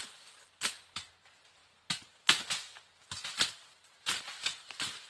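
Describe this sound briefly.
Machete hacking through tall grass and brush.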